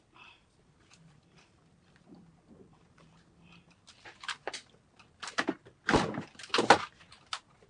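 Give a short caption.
Hand-stitching a leather boot with thread.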